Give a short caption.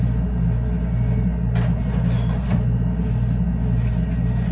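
Light clicks and taps from handling breaded chicken pieces in a foil tray, four of them, over a faint steady low hum.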